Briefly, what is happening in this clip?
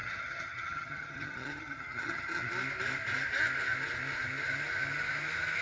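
Snowmobile engine running.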